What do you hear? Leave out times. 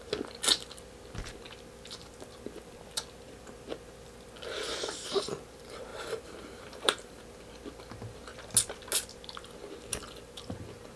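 Close-miked mouth sounds of a person chewing and biting beef rib kaldereta and rice eaten by hand: wet smacks and frequent sharp clicks.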